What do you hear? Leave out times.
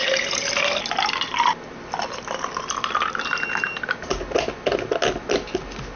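Tap water running at a kitchen sink while a clear plastic container is rinsed, with knocks and clinks as it is handled.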